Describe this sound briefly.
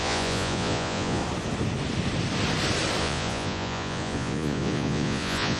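Small lake waves breaking and washing up on a sand beach.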